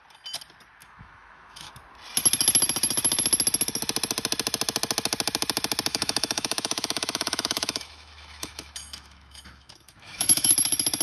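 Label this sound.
breaker hammer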